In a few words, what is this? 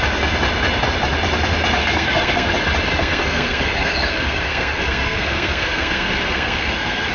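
freight train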